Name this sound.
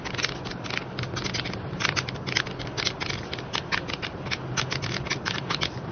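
calculator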